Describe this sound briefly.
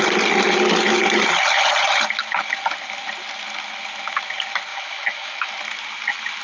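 Food processor running.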